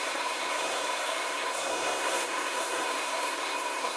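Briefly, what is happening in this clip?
Pen scratching on paper as a few words are written by hand, faint over a steady hiss with a light hum.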